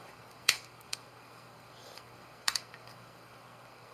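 A few sharp handling clicks as tubing and a yellow-handled hand tool are worked at a vacuum pump's fitting: one loud click under a second in, a lighter one just after, and a quick double click near the end. The pump itself is not running.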